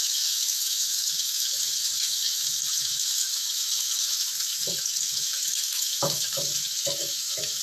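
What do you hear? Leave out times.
Oil sizzling steadily in a wok as cubes of tempe, eggplant and small anchovies fry, with scattered knocks and scrapes of a wooden spatula against the pan as they are stirred.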